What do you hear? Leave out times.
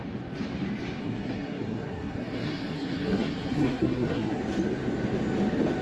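Diesel-hauled passenger train rolling into a station and slowing, with wheels rumbling and clattering and brakes squealing.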